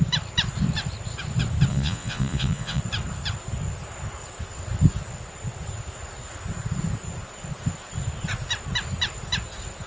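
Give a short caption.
Wind buffeting the microphone in uneven gusts, under a steady high insect drone.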